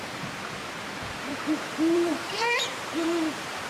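Great horned owl hooting: a couple of short low notes leading into two longer, deep hoots about a second apart. A brief, higher rising call sounds between the two hoots.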